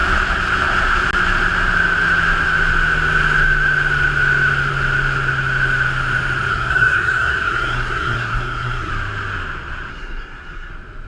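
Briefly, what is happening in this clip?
Honda CB1000R motorcycle's inline-four engine running at road speed under loud wind rush on the microphone.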